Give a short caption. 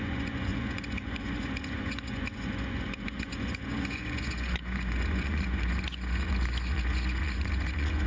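Cessna 172's piston engine and propeller droning steadily, heard inside the cockpit, during the approach to landing.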